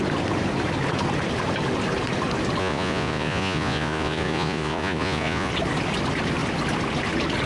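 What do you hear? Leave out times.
Small stream of water trickling and splashing steadily through a stone drain channel and over debris.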